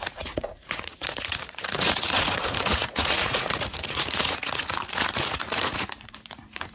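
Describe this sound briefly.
Clear plastic bag crinkling and rustling as it is handled and flat perforated wooden pieces are pushed back into it. The rustle is dense.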